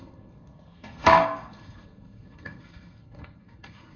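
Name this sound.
banana leaf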